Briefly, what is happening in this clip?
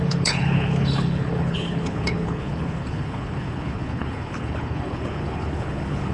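Street traffic.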